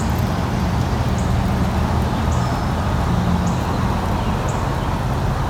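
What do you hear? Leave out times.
Outdoor woodland ambience: a steady low rumble on the phone microphone.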